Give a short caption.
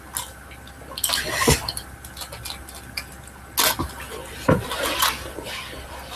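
Scattered thumps, knocks and rustling of a person crawling and shifting on a carpeted floor close to the microphone.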